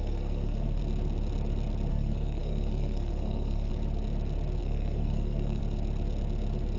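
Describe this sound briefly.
Ford Escort Mk1's Zetec four-cylinder engine running, heard on board from inside the car, loud and fairly steady with no clear rise or fall in pitch.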